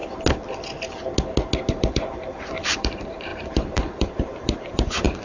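Stylus tapping and ticking on a tablet screen during handwriting: an irregular series of short, sharp clicks with faint scratching between them.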